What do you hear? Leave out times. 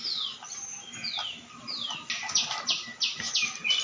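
Small birds chirping: a quick run of short, high chirps, each sliding down in pitch, repeated many times.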